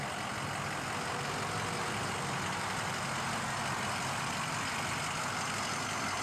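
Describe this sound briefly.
Ford 6.0L Power Stroke turbo-diesel V8 idling steadily.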